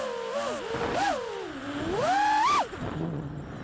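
A 5-inch FPV quadcopter's brushless motors and propellers whine, the pitch rising and falling with the throttle. It climbs to a high peak about two and a half seconds in, then drops abruptly to a low hum as the throttle is cut for a flip.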